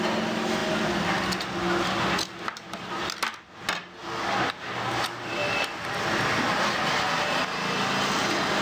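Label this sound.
engine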